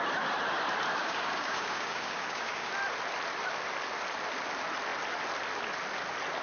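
Studio audience applauding, breaking out suddenly at full strength and then going on steadily.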